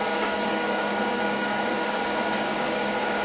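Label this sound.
hydraulic press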